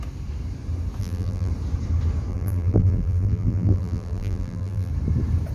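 Wind buffeting the phone's microphone: an uneven low rumble with stronger gusts about two and a half and three and a half seconds in.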